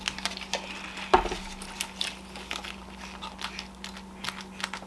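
Crinkling and scattered small clicks of a paper food wrapper being bitten and handled, with a faint steady hum underneath.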